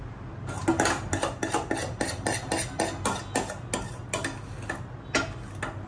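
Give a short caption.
Steel ladle scraping and knocking against a cooking pan, scooping out leftover masala gravy.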